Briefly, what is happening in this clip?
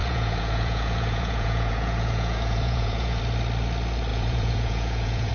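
Tractor engine running steadily at a constant speed, driving a brick-making machine.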